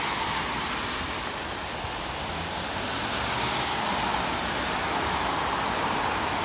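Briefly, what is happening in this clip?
Roadside traffic: cars and other vehicles passing one after another in a steady stream of tyre and engine noise.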